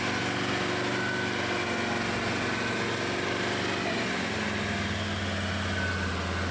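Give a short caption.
Vehicle engine running steadily during a tow-rope recovery of a pickup stuck in mud.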